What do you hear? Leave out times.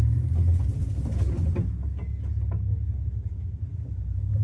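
Safari game-drive vehicle driving along, its engine and tyres a steady low rumble, with a few knocks and rattles.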